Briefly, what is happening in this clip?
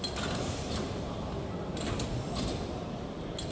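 Stationary mill steam engine running slowly: the 1903 Burnley Iron Works cross-compound Corliss-valve engine.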